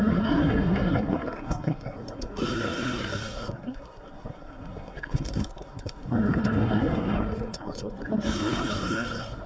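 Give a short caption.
A scuba diver breathing through a regulator underwater. Each breath is a hissing inhale with a faint whistling tone.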